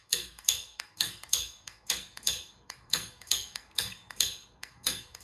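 Rapid sharp clicking, about two and a half clicks a second, each a faint click followed by a louder one: a KR1201 433 MHz relay module switching a 12 V solenoid door lock in and out as the remote's button is pressed over and over.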